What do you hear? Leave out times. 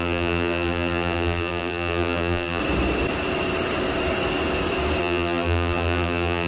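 PP/PE thick-sheet extrusion line running.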